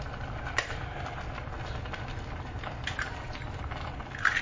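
A raw egg cracked on the rim of a metal pot and dropped into simmering noodle soup: a sharp click about a second in and a few more light clicks around three seconds in, over a faint steady simmer.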